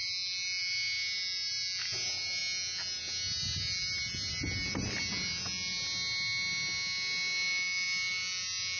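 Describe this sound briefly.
Steady electrical buzz inside an older pickup truck's cab, with a low steady rumble beneath it, with a few faint knocks and handling noises.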